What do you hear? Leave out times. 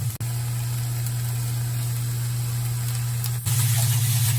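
Fried rice with ketchup sizzling in a frying pan over a steady low hum.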